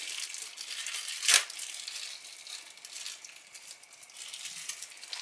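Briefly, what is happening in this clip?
Plastic packaging crinkling and rustling as it is handled and pulled off a part.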